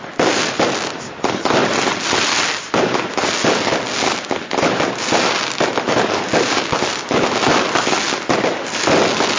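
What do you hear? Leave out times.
Fireworks going off without pause: a dense, continuous run of bangs and crackling from rockets and shells bursting overhead.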